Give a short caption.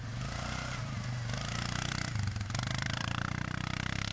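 Suzuki quad bike's engine revving as it pulls away and accelerates through loose sand, its note rising and falling with the throttle.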